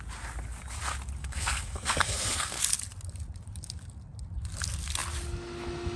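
Footsteps crunching across dry grass, with a low steady rumble underneath. About five seconds in, a steady electrical hum from another outdoor heat pump comes in and holds.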